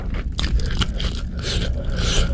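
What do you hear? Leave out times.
Close-miked eating by hand of spicy beef oseng mercon with rice: steady chewing and crunching with many sharp wet mouth clicks.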